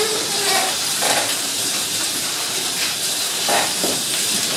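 Slot cars running on a wooden track with metal rails: a steady hiss of small electric motors and pickups on the rails, holding at an even level.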